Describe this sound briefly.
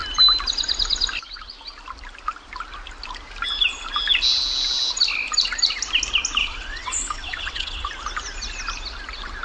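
Birdsong.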